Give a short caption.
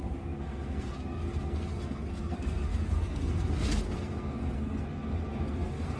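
Cabin noise of a moving sleeper bus: a steady low engine and road rumble.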